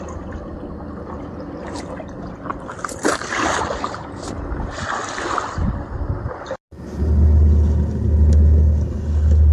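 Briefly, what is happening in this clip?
Small waves lapping and splashing against a gravel riverbank in irregular surges.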